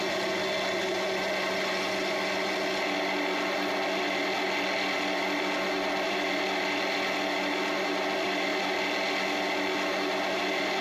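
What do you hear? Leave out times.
Radio-controlled scale helicopter on Align T-Rex 600 electric mechanics spooling up.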